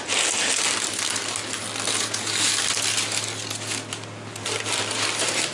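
White tissue paper rustling and crinkling as hands move and lift it, with many small crackles throughout.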